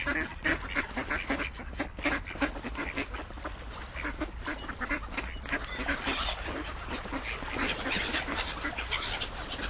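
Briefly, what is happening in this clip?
A flock of ducks quacking, many calls overlapping in a steady, unbroken chatter.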